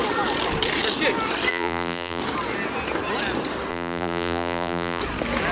Ice-skaters on a temporary outdoor ice-rink set up for the holiday season.
Piac tér, Hungary